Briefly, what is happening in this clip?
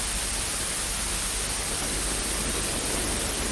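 Steady static hiss, the sound of television snow.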